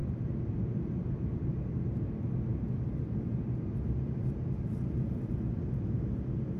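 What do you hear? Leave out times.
Airbus A330 cabin noise at a window seat during descent: a steady low rush of engine and airflow noise, even throughout.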